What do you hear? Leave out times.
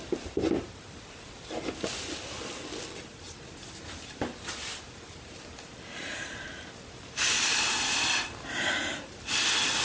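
A quick run of about six sharp taps.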